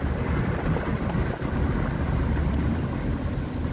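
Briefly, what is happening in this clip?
Road and wind noise inside a moving car, a steady low rumble with wind buffeting the microphone. It is louder.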